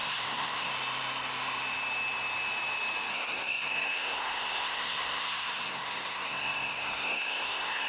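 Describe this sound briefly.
Electric polisher with a buffing wheel spinning up after a few light clicks.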